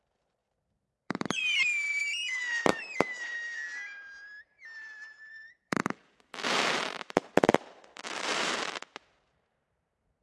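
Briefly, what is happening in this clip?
A 500-gram, 25-shot fan cake firework firing a sequence of sharp launch cracks, with two volleys of whistling mines whose whistles fall in pitch.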